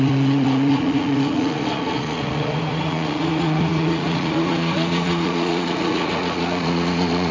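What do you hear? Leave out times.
Diesel pickup truck engine at full throttle pulling a sled.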